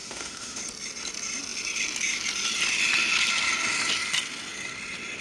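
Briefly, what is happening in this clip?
Battery-powered toy Thomas the Tank Engine running on plastic track.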